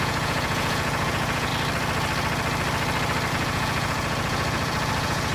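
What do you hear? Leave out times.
Diesel engine of a Davey H-1 400,000 BTU aircraft ground support heater running at a steady speed. It runs smoothly here, free of the stalling and hunting its faulty fuel injection system usually causes.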